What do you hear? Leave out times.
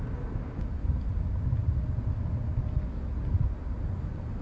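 Wind buffeting an action camera's microphone: a continuous low rumble that rises and falls in gusts.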